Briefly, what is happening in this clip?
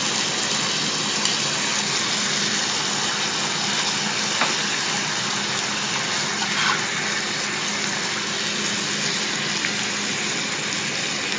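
Bacon and ham sizzling on a hot flat-top griddle.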